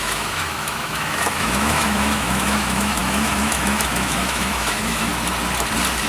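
Carbureted VW AP engine of a Volkswagen Voyage idling, heard from inside the cabin. The low hum gets a little louder and starts to waver about one and a half seconds in. The idle is set low and the engine has been stalling, which the driver puts down to the carburettor's idle setting.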